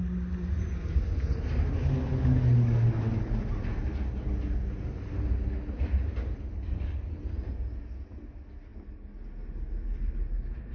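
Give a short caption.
A motor vehicle passing close by: a low engine rumble that swells, its pitch sliding down as it goes past.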